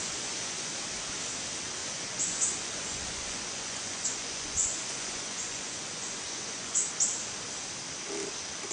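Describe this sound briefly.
Evening woodland ambience: a steady high-pitched insect drone.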